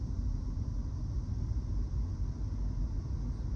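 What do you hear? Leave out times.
Car driving along a paved road, heard from inside the cabin: a steady low rumble with tyre hiss.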